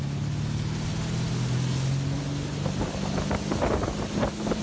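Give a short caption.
Tow boat engine pulling a barefoot water skier.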